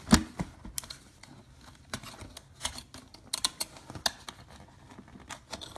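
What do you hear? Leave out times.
Handling noise from a blue-and-silver Sony Walkman TPS-L2 cassette player: irregular plastic and metal clicks and scrapes as its battery compartment is opened and AA batteries are fitted.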